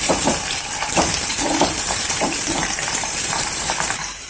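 Batter-coated prawns deep-frying in hot oil: a steady sizzling hiss, with a spatula stirring through the pan in short strokes. The sizzle drops away a little near the end.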